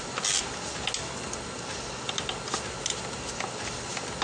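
A socket wrench at work on throttle body bolts: scattered, irregular metal clicks and clinks, with a brief scraping burst about half a second in.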